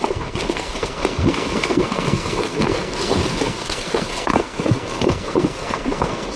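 Two horses walking through shallow water, their hooves splashing in an irregular run of splashes and thuds.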